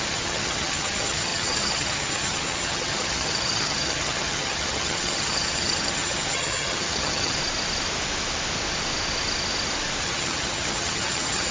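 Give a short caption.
Steady, even hiss of noise, like pink noise, spread over low and high pitches alike.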